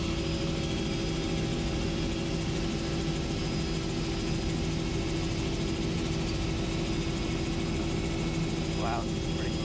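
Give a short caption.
Helicopter engine and rotors running in steady flight, heard from inside the cabin as a loud, even drone with a constant low hum.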